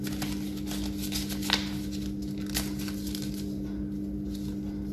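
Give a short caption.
Sheet of paper rustling and crinkling as it is folded and creased into an origami crane, in short scattered crackles. A steady low hum sits under it.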